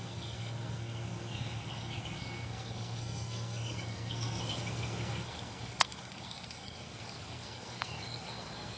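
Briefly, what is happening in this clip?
Wild turkeys gobbling in loud bursts over a dawn chorus of songbirds.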